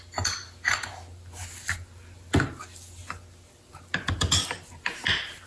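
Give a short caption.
Scattered clinks and knocks of metal engine parts being handled on a workbench: an aluminum connecting rod, piston and wrist pin being oiled and fitted together.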